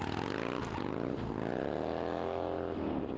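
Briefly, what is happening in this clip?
Motorcycle engine revving up and down repeatedly as the bike rides past, its pitch rising and falling several times.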